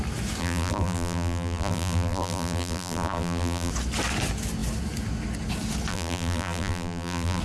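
Hands handling a CD digipak and its paper inserts: scattered light clicks and taps of plastic tray and card, with paper rustling as a folded booklet is opened and its pages turned. The sharpest click comes about half a second in, and most of the handling falls in the middle of the stretch.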